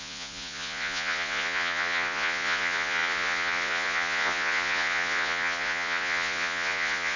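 Large open-air crowd applauding, swelling up about a second in and then holding steady, heard on an old 1942 recording with a steady low hum underneath.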